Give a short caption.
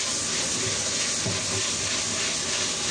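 A sponge scrubbing a sudsy stainless-steel sink, making wet swishing strokes with short pauses between them.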